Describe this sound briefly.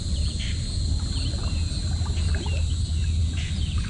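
Kayak paddling: scattered drips, splashes and small knocks of paddle strokes and water lapping against the plastic hull, over a steady low rumble. A steady high-pitched insect drone runs behind.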